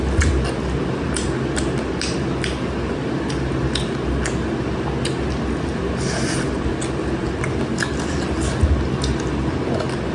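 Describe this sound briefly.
Eating sounds of someone eating rice and mutton curry by hand: chewing, with short irregular clicks and smacks throughout, over a steady low background hum.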